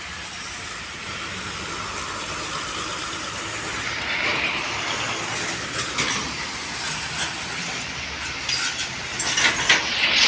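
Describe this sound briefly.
Steady outdoor noise of trucks and road traffic.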